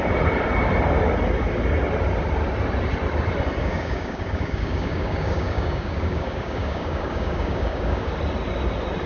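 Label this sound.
jet aircraft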